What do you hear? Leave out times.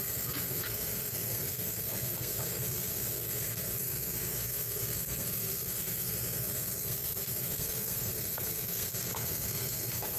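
Mushrooms and okra sizzling in a hot pan while a wooden spatula stirs and scrapes them, with a few light knocks of the spatula against the pan.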